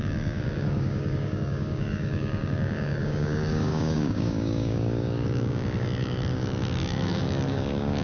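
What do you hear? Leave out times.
Motorcycle engines running hard, a dense engine drone whose pitch keeps rising and falling, with sweeps as the revs change.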